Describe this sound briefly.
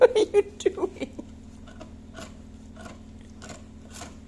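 A corgi gnawing and mouthing at a wooden firewood crate: scattered clicks and scrapes of teeth on wood.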